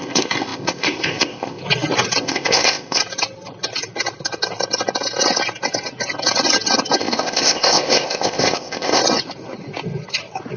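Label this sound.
plastic bag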